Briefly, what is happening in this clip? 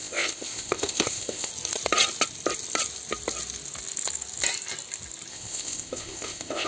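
A tempering of mustard seeds, garlic, curry leaves and dried red chillies sizzling in hot oil in a pan while a spoon stirs it, with many irregular sharp clicks and scrapes over a faint hiss.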